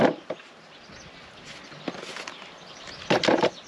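Sharp knocks and clatter of tools being handled against wooden boat timbers: a loud cluster right at the start and another about three and a half seconds in.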